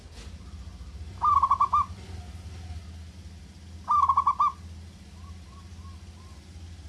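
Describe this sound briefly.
Zebra dove (perkutut) calling.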